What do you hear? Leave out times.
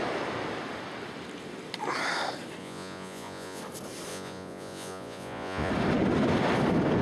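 Wind blowing across the camera microphone.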